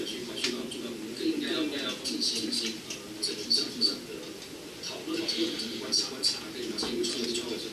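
A man talking, his voice played back from a recorded video call over room speakers and picked up from across the room, so it sounds thin and indistinct.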